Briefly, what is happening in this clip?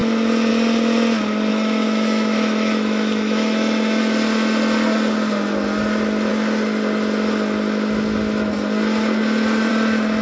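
Electric mixer-grinder (mixie) motor running at full speed while grinding roasted ingredients: a loud, steady hum.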